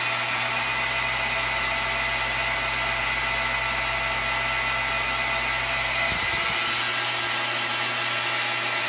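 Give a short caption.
Metal lathe running at a steady speed while a boring bar cuts the bore of a hard-anodized aluminium ring: a constant motor hum with a steady high whine over it.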